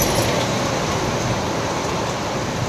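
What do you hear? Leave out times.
Heavy rain falling steadily outside an open window, a dense hiss.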